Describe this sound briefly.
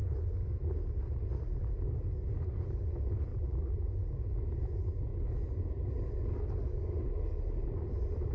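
Steady, loud rumble of wind buffeting the microphone of a handlebar-mounted action camera on a road bike at about 25 mph, mixed with road noise from the bike.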